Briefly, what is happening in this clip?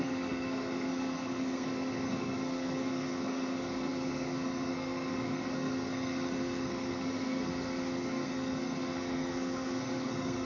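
Crawler rice combine harvester running steadily as it unloads harvested rice through its auger into a truck: a constant mechanical drone with a steady hum.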